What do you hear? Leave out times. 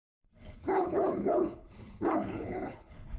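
A dog barking repeatedly in short bouts of quick barks.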